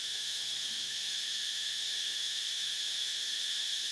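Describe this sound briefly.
Steady, high-pitched chorus of insects droning without a break.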